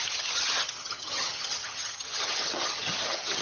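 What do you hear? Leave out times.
Crinkling and rustling of a diamond painting kit's packaging being handled.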